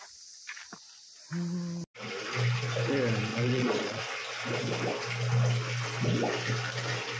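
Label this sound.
water pipe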